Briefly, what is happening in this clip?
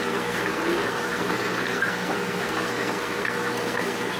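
Aquarium water circulating: a steady trickle and splash of running water over a low, steady hum.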